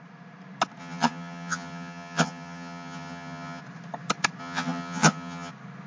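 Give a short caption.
Computer keyboard keystrokes and mouse clicks: about ten short, sharp clicks at irregular intervals, over a steady low hum.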